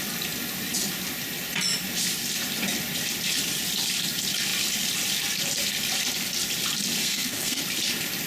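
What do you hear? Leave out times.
Kitchen sounds: a steady hiss like a running tap, with a few sharp clinks of tableware scattered through.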